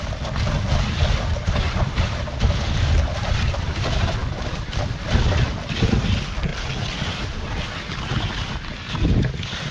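Dogsled runners hissing and scraping over snow as the dogs pull the sled along the trail, with an uneven rumble of wind buffeting the microphone.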